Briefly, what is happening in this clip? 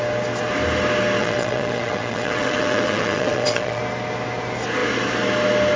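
A 4-inch inline duct fan is switched on and spins up.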